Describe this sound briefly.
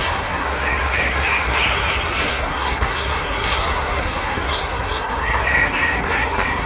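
Small birds chirping again and again among trees, over a steady background hiss and low rumble of outdoor ambience.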